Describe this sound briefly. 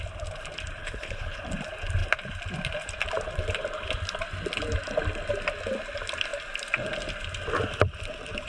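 Underwater sound picked up by a camera in a waterproof housing: a steady, muffled wash of water with many scattered clicks and crackles.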